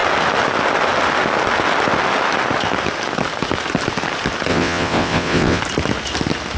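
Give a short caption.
Heavy rain falling on a silnylon camping tarp and a wet wooden deck: a dense steady hiss with many close, sharp drop hits.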